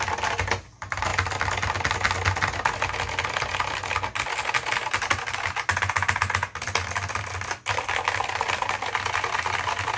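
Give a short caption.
Typing on an Apple Extended Keyboard II with salmon Alps SKCM switches and Apple Alps keycaps: a fast, dense run of keystrokes.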